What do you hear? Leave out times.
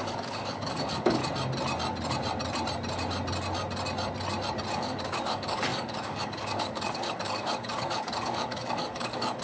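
A lathe turns a differential housing while a boring bar cuts metal from its bearing bore to bring the bearing seat to size.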